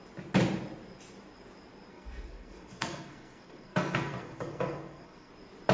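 A small plastic water bottle flipped and landing on a wooden table: about four sharp knocks, each dying away quickly, spaced a second or more apart.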